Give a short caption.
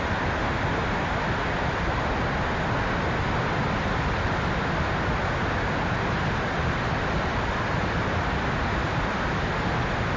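Steady rushing wind noise from air streaming over the tail-mounted camera of an electric RC airplane in flight.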